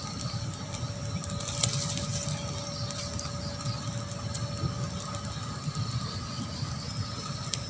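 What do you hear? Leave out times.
Small campfire of dry twigs and leaves crackling, with scattered sharp pops over a steady hiss.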